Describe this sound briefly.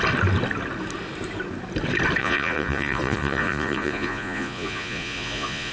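Scuba breathing through a regulator underwater.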